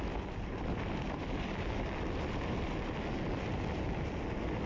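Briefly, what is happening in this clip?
Wind buffeting the microphone over the rolling noise of a Onewheel GT-S riding a dirt track.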